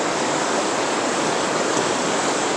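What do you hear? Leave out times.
The French Broad River rushing steadily over rocky riffles, an even wash of moving water.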